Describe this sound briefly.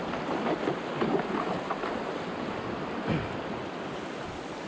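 Small desert creek running high and muddy after a wet season, rushing over rocks in continuous whitewater rapids, with a few brief knocks along the way.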